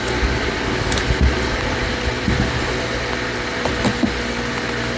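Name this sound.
cordless drill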